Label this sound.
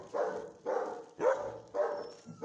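dog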